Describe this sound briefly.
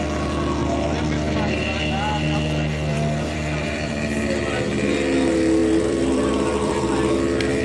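Didgeridoo playing a steady low drone with layered looped parts, with short rising and falling pitch sweeps above the drone.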